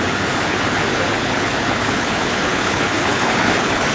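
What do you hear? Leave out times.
Car wash tunnel equipment running: foam wash brushes spinning against cars and water spraying, a steady rushing noise.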